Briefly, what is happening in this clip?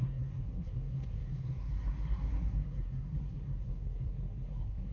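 Car engine idling steadily while the car stands still, a constant low hum heard from inside the cabin.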